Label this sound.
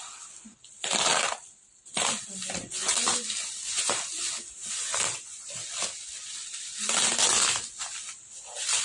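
bubble wrap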